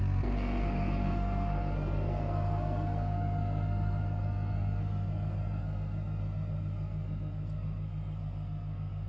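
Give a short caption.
Tractor diesel engine, plausibly a Fiat DT55-56, running steadily under load while pulling a two-row corn planter, with a steady high whine over the engine.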